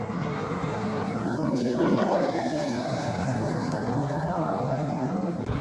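Heavy vehicle engine running steadily as a tractor drives along a snowy road, heard as a steady rush of noise. Near the end the sound cuts abruptly to a deeper rumble.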